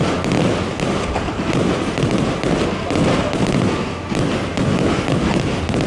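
Aerial fireworks bursting overhead: a rapid, irregular string of sharp bangs and pops, several a second, over steady crackling.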